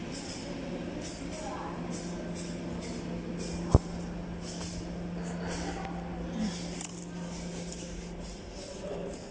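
A PP hollow sheet printing and box-cutting machine running with a steady hum, with irregular light high clicks and one sharp knock about halfway through.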